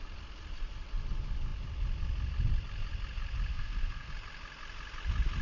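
Wind buffeting the microphone: an uneven low rumble that swells and dips, with a faint steady hum higher up.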